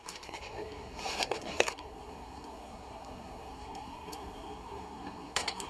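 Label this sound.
knocks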